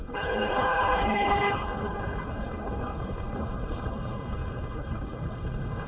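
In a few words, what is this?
horn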